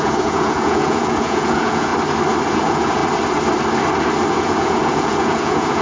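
Train rumbling by as a steady, even noise.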